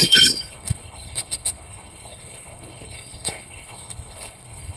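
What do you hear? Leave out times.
Light metallic clicks and clinks of a ring wrench and screwdriver on the rocker arms and adjusting screws of a six-cylinder diesel head while the valve clearance is set.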